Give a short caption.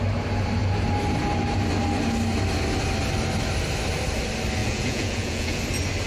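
HXD3C electric locomotive hauling a passenger train past at close range.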